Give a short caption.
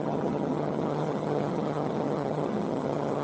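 Surf breaking along a sandy beach, a steady wash of wave noise.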